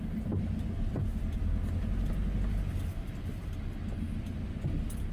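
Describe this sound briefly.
Car cabin noise while driving on a rain-wet road.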